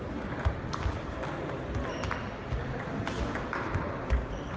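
Table tennis rally: the ball clicks sharply off the bats and the table, a string of quick ticks about every half second.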